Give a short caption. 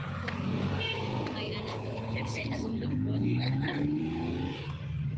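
A jeepney's engine runs at idle close by with a low, steady drone.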